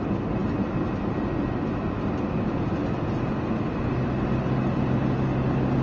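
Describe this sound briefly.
Steady car road and engine noise heard inside the cabin, with a low hum, while cruising at about 30 mph.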